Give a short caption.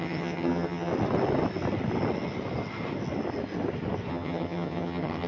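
Vehicle engines running at speed, with wind buffeting the microphone of a moving motorcycle.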